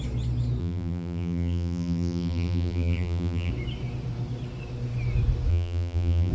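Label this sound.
birds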